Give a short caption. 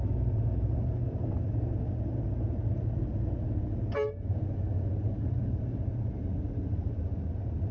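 Concrete mixer truck's diesel engine running with road noise as it drives, a steady low rumble.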